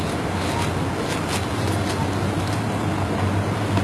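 A steady low hum under a rumbling noise.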